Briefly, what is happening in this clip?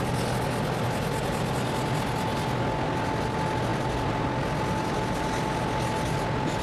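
Chalkboard eraser rubbing across the board in repeated strokes, over a steady background hiss with a faint steady high tone.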